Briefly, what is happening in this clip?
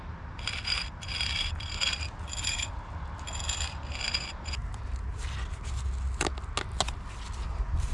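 Metal tools and parts clinking, tapping and scraping during hand repair work on a vintage tractor. The clinks are scattered throughout.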